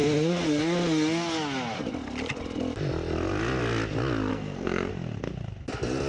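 Off-road dirt bike engines revving, their pitch rising and falling again and again as the bikes are worked through a muddy creek, with the wheels splashing through the water.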